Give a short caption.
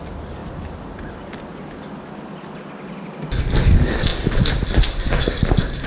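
A runner's footsteps on a paved trail with a handheld action camera jostling and rumbling as he jogs.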